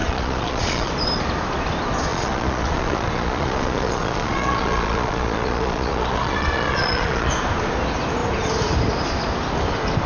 Soundscapes > Nature
Urban Ambience Recording in collab with Narcís Monturiol Institute, Barcelona, March 2025. Using a Zoom H-1 Recorder.